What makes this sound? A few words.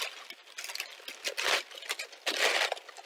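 plastic bag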